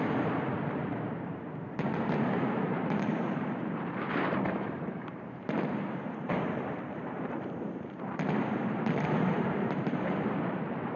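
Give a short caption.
Aerial firework shells bursting in a continuous barrage, like a finale.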